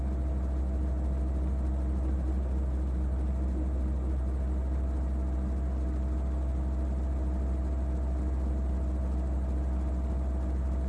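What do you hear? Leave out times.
Steady, loud low engine drone holding one constant pitch throughout, like an engine idling close by.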